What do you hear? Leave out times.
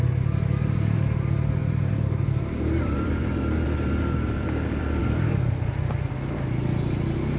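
Motorcycle engine running steadily at low speed over a rough track, its pitch shifting up and down a few times with the throttle.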